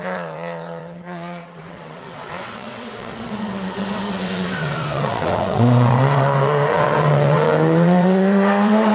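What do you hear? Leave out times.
Rally car engine at full throttle, revs climbing and dropping through the gears.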